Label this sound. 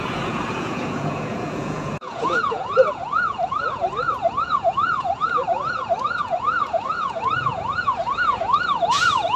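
siren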